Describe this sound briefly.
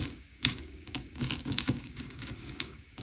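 M&M's candies clicking and rattling against one another and the bowl as fingers push and sort them: a steady run of small, irregular clicks.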